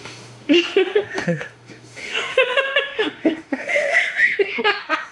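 A person laughing in three bursts of quick, repeated high-pitched ha-ha pulses.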